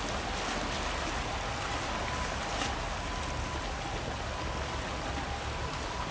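Harbour tug running at speed: a steady low engine rumble under the even rush of water from its bow wave and wake.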